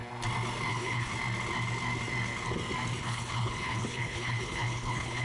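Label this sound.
stand mixer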